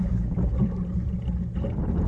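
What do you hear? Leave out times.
Water rushing and splashing along the hull of a small wooden sailing dinghy under way, with wind buffeting the microphone in a gusting low rumble. Scattered knocks and clicks from the boat and its lines come through it.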